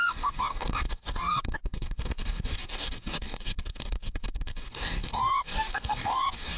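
A woman's high-pitched screams and squeals as she rides down a water slide, a run of drawn-out cries at the start and again from about five and a half seconds in. Between them, rushing water and a rapid series of knocks and bumps against the slide.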